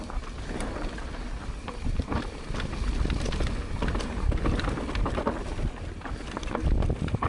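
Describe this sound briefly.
Downhill mountain bike running fast over a rough trail: wind buffeting the microphone and the tyres, chain and frame rattling with many sharp knocks over rocks and roots.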